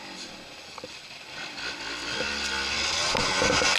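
Off-road motorcycle setting off through dry leaf litter: a rustle and crunch of leaves with the engine that grows louder over the second half, and two sharp knocks near the end.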